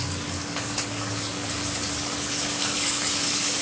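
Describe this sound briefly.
Fish pieces deep-frying in hot oil in a kadai: a steady sizzling hiss, with a few light clinks as a steel spoon turns the fish. A steady low hum runs underneath.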